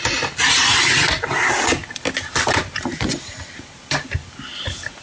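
Paper trimmer's sliding blade run along its rail through a sheet of cardstock: a sharp click, then a scraping hiss lasting about a second and a half, followed by a few light clicks.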